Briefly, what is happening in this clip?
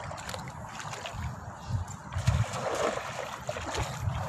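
Feet wading and splashing through shallow river water.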